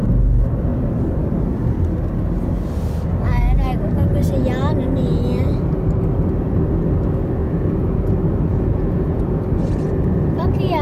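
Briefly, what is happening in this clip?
Steady low road and engine rumble heard from inside the cabin of a car moving at highway speed, with a few louder low thumps.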